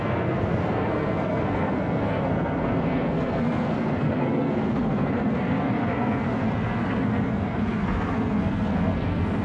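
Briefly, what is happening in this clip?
Four-engine Boeing 747 freighter's jet engines at takeoff thrust during its climb-out, a loud, steady rumble.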